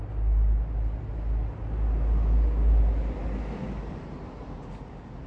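Street traffic: a vehicle passes with a low rumble and tyre noise that swells and then fades away about three and a half seconds in.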